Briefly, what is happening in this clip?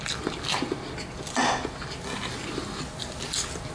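Fork and knife clinking and scraping against a plate, in irregular sharp clicks, with chewing of a mouthful in between.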